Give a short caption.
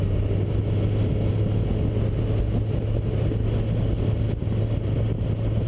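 Yamaha FZ1's inline-four engine running at road speed while riding, under a heavy rush of wind on the microphone.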